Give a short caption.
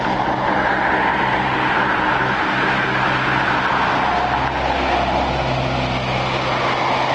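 City bus engine running with a steady low drone.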